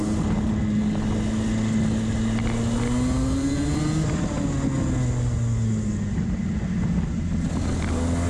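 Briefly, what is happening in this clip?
Rotax 125cc single-cylinder two-stroke kart engine heard onboard at racing speed, its pitch rising long and high under throttle and dropping away as the kart slows for corners, over and over.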